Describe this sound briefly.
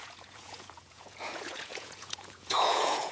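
Shallow water splashing and sloshing around a wading angler's legs as a large speckled trout is grabbed by hand and lifted out.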